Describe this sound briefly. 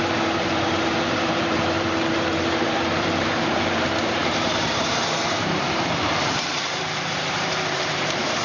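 The giant ACCO crawler bulldozer, driven by two Caterpillar diesel engines, running steadily and loudly as it moves on its steel tracks.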